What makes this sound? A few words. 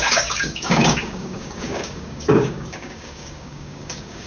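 water tap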